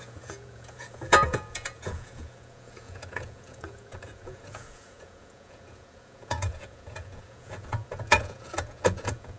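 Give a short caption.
Irregular clicks, taps and light metallic knocks of hands handling wires and parts inside an old tube record player's chassis, over a steady low hum.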